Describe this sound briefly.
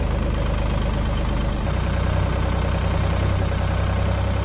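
Diesel engine of a Ford 555 backhoe running steadily as the machine is driven.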